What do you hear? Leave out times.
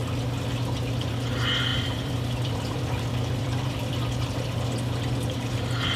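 Steady rush of water circulating through a reef aquarium sump, over a low, even hum from its pumps.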